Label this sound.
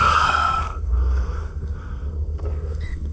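fish handling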